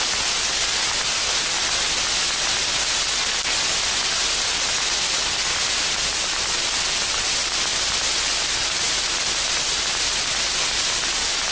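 Steady hiss of static with no voice, strongest in the high end, with one faint click about three and a half seconds in.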